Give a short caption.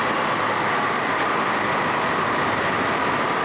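Airport apron bus engines idling in a covered bus bay, a loud, steady running noise.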